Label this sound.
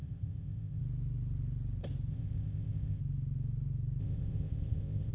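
engine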